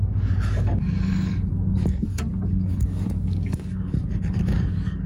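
Scraping and rubbing handling noise from a phone being moved about in a tight space, with a few sharp clicks in the middle, over a steady low hum.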